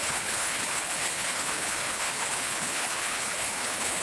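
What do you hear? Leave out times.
Small waterfall pouring over rocks, heard close by as a steady rush of falling water.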